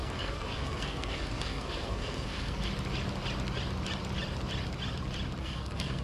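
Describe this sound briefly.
Daido Dark Knight 2000 spinning reel being cranked to retrieve a lure.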